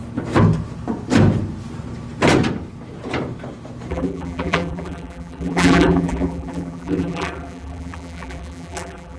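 Sheet-metal upper access panel of a furnace being worked loose and lifted off: a series of sharp knocks and clunks, the loudest a little past halfway.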